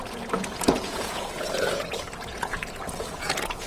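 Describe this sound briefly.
Long wooden spoon stirring raw chicken pieces through a wet curry sauce in a large metal pot: sloshing and squelching, with scattered knocks of the spoon against the pot.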